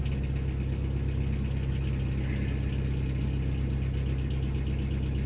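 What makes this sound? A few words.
boat engine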